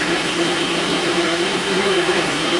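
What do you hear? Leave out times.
An iRobot Roomba j7+ robot vacuum running on a hard floor: the steady whir of its suction fan and brushes, with a constant motor hum.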